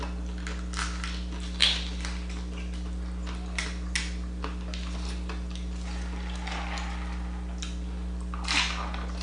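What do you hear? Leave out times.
Close-miked eating of fast food: scattered crunches, chewing and mouth clicks over a steady low electrical hum.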